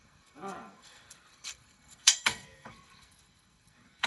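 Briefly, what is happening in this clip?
Steel swing-away arm of a hitch-mounted cargo carrier being swung and pushed into place: after a quiet stretch, sharp metal clanks.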